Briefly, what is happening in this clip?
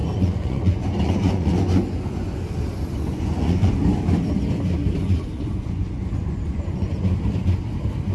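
Two coupled Class 455 electric multiple units pulling away and passing close by, the noise of the train on the rails growing steadily louder as it comes alongside.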